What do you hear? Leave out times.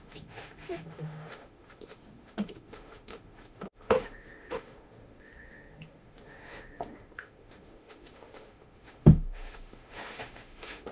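Noodles being eaten close to the microphone: chewing, with short clicks of cutlery on dishes.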